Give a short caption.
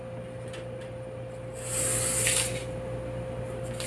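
Red felt-tip marker drawn along a ruler on pattern paper.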